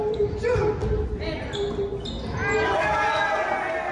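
A volleyball being bounced on a hardwood gym floor, several knocks in the first couple of seconds. Players' voices call and shout around it in a large hall, loudest near the end.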